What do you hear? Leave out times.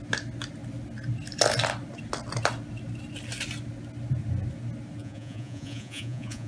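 Scattered small clicks and crinkles as a child handles and pries at a plastic Kinder Surprise capsule and the small toy's wrapper inside it, over a steady low hum.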